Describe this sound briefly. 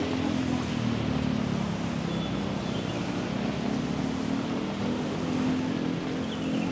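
Steady city street traffic, with vehicle engines humming under an even wash of noise.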